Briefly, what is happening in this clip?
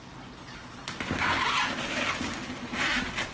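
Bubble-wrap packaging crinkling and rustling as it is handled and cut open with scissors, in short bursts, with a few light taps against the box.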